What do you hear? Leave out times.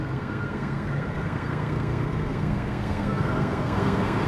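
City street traffic: cars and motorbikes passing.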